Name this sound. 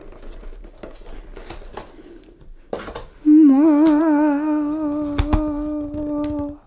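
humming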